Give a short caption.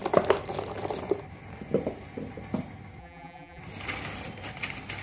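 Irregular crinkling and clicking as slate pencil sticks and a crinkled aluminium foil tray are handled.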